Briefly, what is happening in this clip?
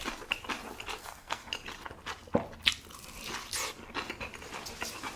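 Close-miked eating sounds: chewing a mouthful and biting into a whole block of Spam, with many short wet mouth clicks and smacks.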